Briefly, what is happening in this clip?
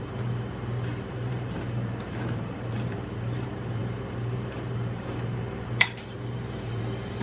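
Steady low hum of a rolled-ice-cream cold plate's refrigeration unit, with a slight even pulse, under faint scrapes and ticks of a metal spatula working the ice cream sheet on the steel plate.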